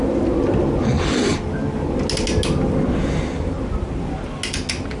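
Hand tools working on a cylinder head bolt of a Toyota 5S-FE engine as it is loosened: a short metallic rasp, then clusters of sharp metallic clicks about two seconds in and again near the end, with creaking.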